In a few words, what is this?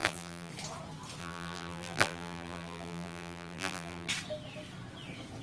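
fish paste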